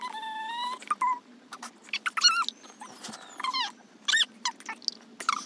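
High-pitched, squeaky chattering of voices played back sped up, as in a time-lapse: short gliding squeals in quick succession.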